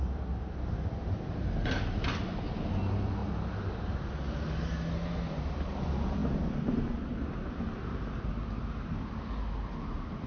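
City street noise: a steady low rumble of traffic, with two sharp clicks close together about one and a half seconds in.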